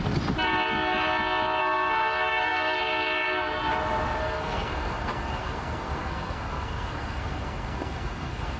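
Air horn of a Canadian Pacific GP20C-ECO diesel locomotive sounding one long blast of about three seconds, a chord of several tones held steady, starting about half a second in. After it cuts off, the train's steady low rumble carries on.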